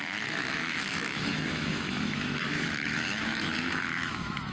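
Several motocross bikes racing on the track, their engines revving up and falling back, overlapping and continuous.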